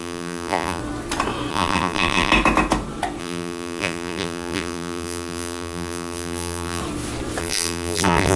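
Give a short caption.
Kitchen counter handling sounds.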